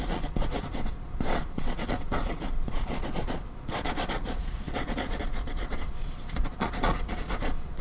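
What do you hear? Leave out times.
A soft graphite drawing pencil scratching across dry acrylic-painted paper in sketching strokes as leaf outlines are drawn, with a few short pauses between strokes.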